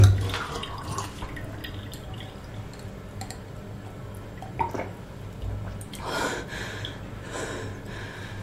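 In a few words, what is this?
water tap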